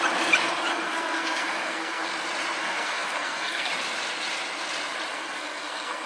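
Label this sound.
puppy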